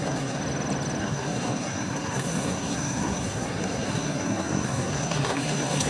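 Steady, even rush of a wide river flowing past, with a faint thin high tone that breaks off twice.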